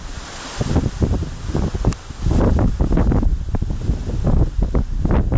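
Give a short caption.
Wind buffeting the microphone in loud, irregular low rumbling gusts that drown out everything else.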